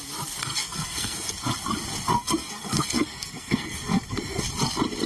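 Male lion growling and snarling in short, irregular outbursts as he guards a meat carcass from an approaching lioness.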